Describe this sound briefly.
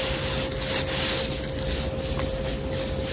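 Soft rubbing and light scuffs of a cleaning wipe being worked over an iPhone 11 Pro Max's glass screen, with a faint steady hum underneath.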